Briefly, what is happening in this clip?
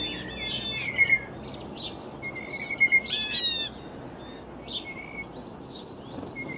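Songbirds singing: many quick, high chirps and trills repeating throughout.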